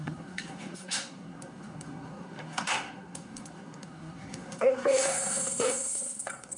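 Whole spices toasting in a cast iron skillet, giving off scattered snaps and pops, a sign that they are ready. About four and a half seconds in they are poured from the skillet into a glass bowl, rattling and clinking against the glass.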